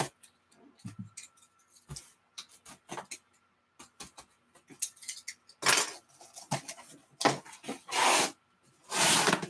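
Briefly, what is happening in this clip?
Handling of a taped cardboard case.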